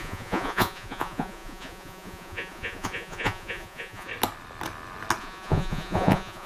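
A puppy chewing and chomping, with irregular clicks of its teeth and jaws. A louder bump and rustle comes about five and a half seconds in.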